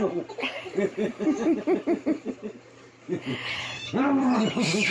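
Rhythmic laughing in short pulses, about four or five a second. It dies down around the middle and picks up again strongly near the end.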